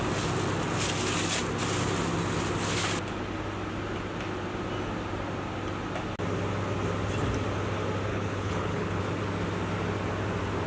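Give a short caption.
Hands in thin plastic gloves kneading dough in a steel bowl: crinkling plastic and rubbing, with small knocks against the bowl, over a steady low machine hum.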